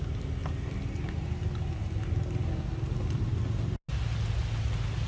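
Rain falling in a steady patter, with scattered single drops ticking and a low rumble underneath. The sound cuts out for an instant a little after three seconds in, and the rain is denser after that.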